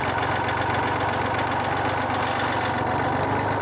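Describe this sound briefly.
Tractor engine running steadily under PTO load, driving a three-point post hole digger auger as it bores into the ground.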